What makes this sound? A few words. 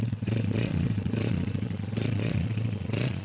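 motorcycle engine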